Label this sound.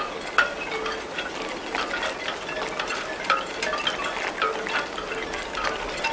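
chimes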